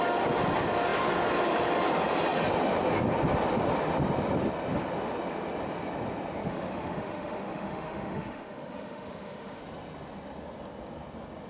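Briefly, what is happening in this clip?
Freight train led by a GP38-2 diesel locomotive.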